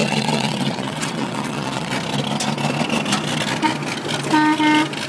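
1951 International's engine with a three-quarter race cam running under load as the truck is driven, heard from inside the cab as a steady low drone with rattling. A short flat-pitched toot sounds about four and a half seconds in.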